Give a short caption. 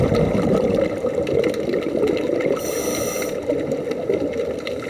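A scuba diver breathing through a regulator, heard underwater.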